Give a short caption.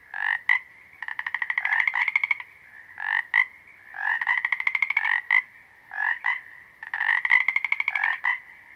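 Frog croaking over and over.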